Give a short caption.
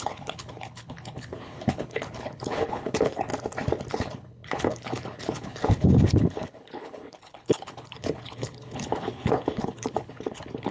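A dog eating soft, mashed food from a bowl: steady wet chewing and licking.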